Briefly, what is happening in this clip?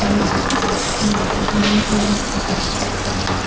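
Hand sprayer wand spraying water onto the frost on a freezer's evaporator to melt the ice away: a steady hiss with a few sharp clicks and knocks scattered through it.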